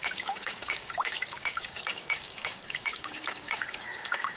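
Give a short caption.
Water trickling and dripping into a small pond, a dense, irregular patter of small splashes.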